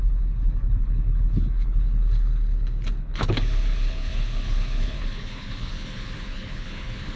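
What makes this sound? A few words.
sunroof motor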